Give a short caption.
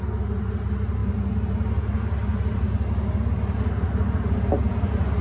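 An engine idling steadily, its low hum getting gradually louder.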